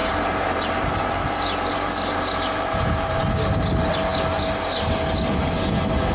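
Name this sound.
birds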